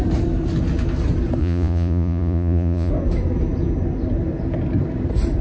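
Inside a BYD Alexander Dennis Enviro200EV electric bus on the move: a steady low road and tyre rumble under a faint steady electric-drive hum, with light rattles from the body and one short knock about five seconds in.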